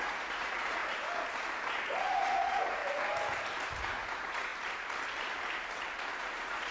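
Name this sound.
audience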